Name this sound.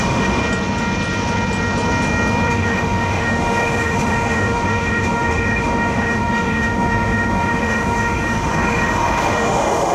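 freight train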